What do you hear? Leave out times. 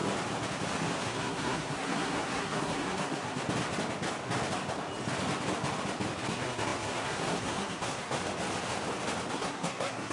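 A long string of firecrackers going off, a dense, unbroken rattle of rapid bangs.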